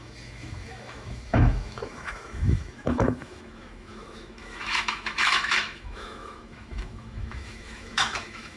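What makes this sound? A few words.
kitchen handling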